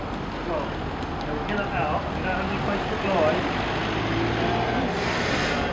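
Urban street traffic noise with background voices chatting; a loud rush of hiss swells about five seconds in and fades near the end.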